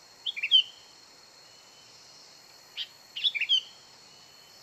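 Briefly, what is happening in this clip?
Sooty-headed bulbul (kutilang) calling as a decoy.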